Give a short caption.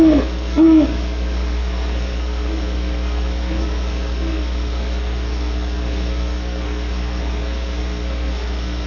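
Great horned owl hooting.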